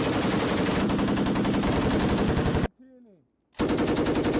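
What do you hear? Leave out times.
M240B 7.62 mm machine guns firing in bursts of rapid, evenly spaced shots.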